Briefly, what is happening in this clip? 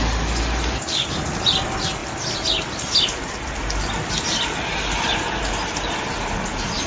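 Steady rain.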